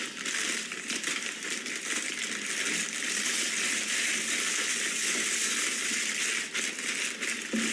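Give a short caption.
Crisp dry food being crushed by hand inside a plastic zipper bag: continuous crunching and crackling with the plastic crinkling.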